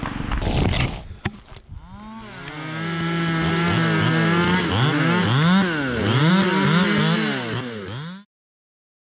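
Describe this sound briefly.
Two-stroke chainsaw cutting through the limbs of a felled conifer: revs climb and fall again and again with each cut, settling back to a steady idle between cuts.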